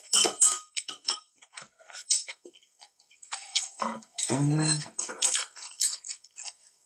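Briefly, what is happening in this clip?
Table eating sounds: metal chopsticks clicking and scraping against ceramic bowls and plates in irregular short clatters, with chewing of kimchi and crunchy side dishes.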